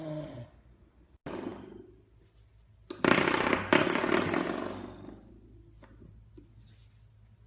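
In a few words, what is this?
serval, doorstop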